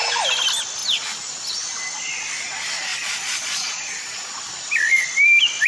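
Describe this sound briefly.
Common blackbird singing in short phrases.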